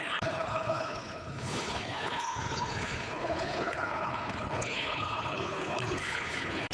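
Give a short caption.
A basketball being dribbled on a gym floor during a game, with repeated bounces and players' voices calling out in a large indoor gym.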